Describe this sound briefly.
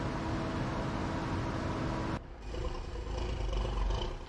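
Heavy diesel engines running across several cuts. First a steady run.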